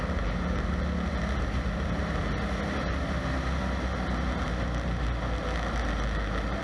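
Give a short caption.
Stock car's engine running hard at racing speed, heard from on board the car: a loud, steady engine note that rises and falls a little through the turns.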